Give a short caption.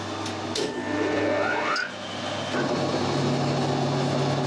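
Metal lathe running with a four-jaw chuck turning while a tap held from the tailstock cuts a 3/8 BSP thread in a steel fitting.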